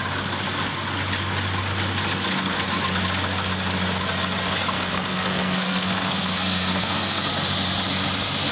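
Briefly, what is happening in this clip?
Kubota rice combine harvester's diesel engine running steadily as the machine cuts and threshes rice, a continuous low mechanical hum.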